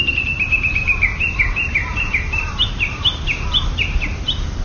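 A bird singing a quick run of short chirped notes, about three or four a second, each sliding in pitch. It grows gradually fainter.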